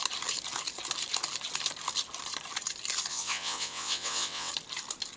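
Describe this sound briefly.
A fork beating thick creamy batter in a stainless steel bowl: rapid, continuous clinks and scrapes of metal on metal.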